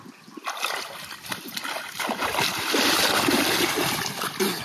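Pond water splashing and sloshing for several seconds. It starts about half a second in, grows loudest a little past the middle, and dies away near the end.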